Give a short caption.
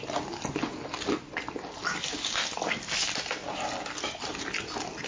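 Biting and chewing crispy deep-fried chicken.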